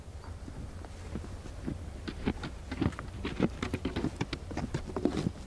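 Irregular small clicks and rustles of hands handling a bottom fishing line on a plastic winder board, pulling the worm off the hook; the clicks come thicker after about one and a half seconds in, over a low steady rumble.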